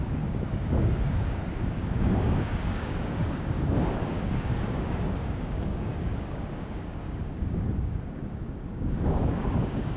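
Ocean surf: waves breaking and washing up the beach in repeated swells, with wind buffeting the microphone. A bigger wave breaks near the end.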